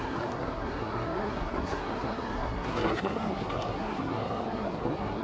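Small brook running over shallow riffles: a steady rush of flowing water.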